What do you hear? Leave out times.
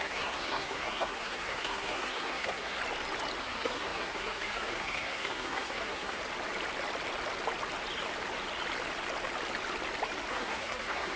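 Small rocky stream babbling steadily over stones, an even rush of running water.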